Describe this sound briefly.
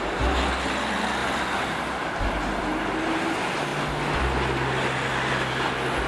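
GT4 trams passing on street track: a steady noise of steel wheels running on the rails, with occasional clicks, mixed with road traffic. Low steady notes change pitch in steps underneath.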